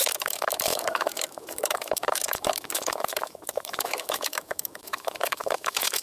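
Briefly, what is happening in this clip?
Cordless drill with a brad point bit boring connector holes in pine through a clamped drilling jig, with scraping and knocking as boards and toggle clamps are handled. The noise is choppy and full of short clicks.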